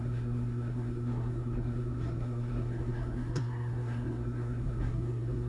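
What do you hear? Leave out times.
A steady low hum throughout, with soft squishy sounds of a ripe banana being peeled and chewed.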